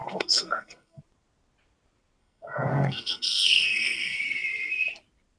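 A spoken "OK" and a short voice about two and a half seconds in, followed by a high-pitched squeak of about two seconds that falls slightly in pitch and then stops.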